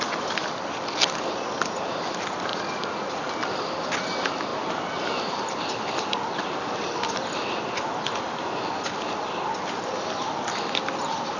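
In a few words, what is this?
outdoor ambience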